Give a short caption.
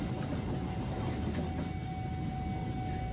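Freight train wagons rolling past close by, a heavy continuous rumble of wheels on rail, with a level-crossing alarm sounding one steady high tone.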